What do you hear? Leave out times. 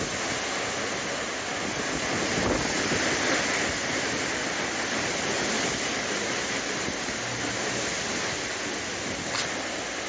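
Derecho thunderstorm's high straight-line winds, with rain, making a steady loud rush.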